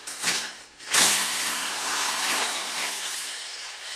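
Rotary hammer chiselling ceramic floor tiles loose: a short burst, then a steady run of about three seconds that eases off slightly before stopping.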